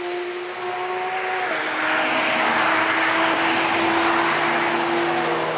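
Cars driving past at speed on a race track, a silver BMW M2 leading a black car: a steady engine note that drops in pitch about two seconds in as they go by, then a louder rushing noise for a few seconds before fainter engines of the next cars approaching.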